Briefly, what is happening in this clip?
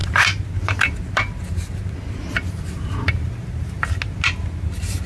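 Metal parts of a Kel-Tec RFB rifle clicking, knocking and scraping as the bolt carrier is worked onto the action to line up its grooves. The clicks come irregularly, a few of them sharp and loud.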